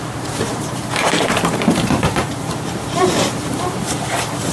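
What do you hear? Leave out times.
Beagle rubbing and rolling along fabric couch cushions to dry itself off after a bath.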